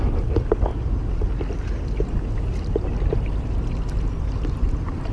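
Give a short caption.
Double-bladed paddle dipping and splashing in the water beside an inflatable canoe, with water dripping and a few light knocks. A steady low rumble runs underneath.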